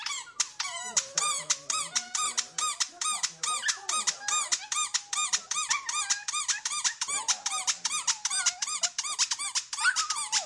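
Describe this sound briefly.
A rubber squeaky toy squeezed over and over in a rapid, steady run of high squeaks, with a couple of short breaks.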